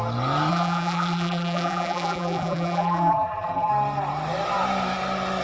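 The engine of a 1000cc-class off-road competition car revving hard under full throttle. The revs climb at the start, hold, dip about three seconds in, and climb again.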